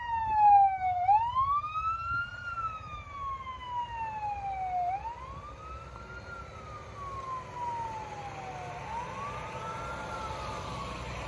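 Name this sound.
siren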